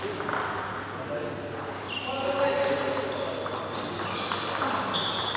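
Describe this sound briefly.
Table tennis rallies: the ball clicks sharply off the paddles and the table in quick back-and-forth exchanges, with pauses between points. Voices carry in the large hall.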